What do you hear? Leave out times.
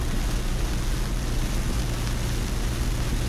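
Steady low drone of a car being driven at expressway speed, heard from inside the cabin, with the hiss of tyres and rain on wet pavement over it.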